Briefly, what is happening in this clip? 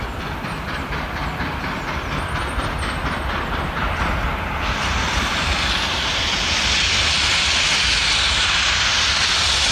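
Soviet L-class steam locomotive approaching with its train, its low rumble slowly growing louder.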